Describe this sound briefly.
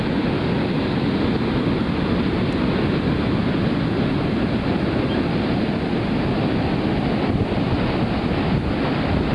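Ocean surf breaking and washing up a sandy beach, a steady rush of waves with wind buffeting the microphone.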